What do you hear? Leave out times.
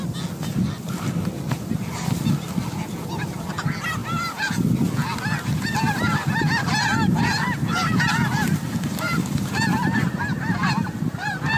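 A flock of snow geese honking, many short overlapping calls at once as the flock is flushed into flight.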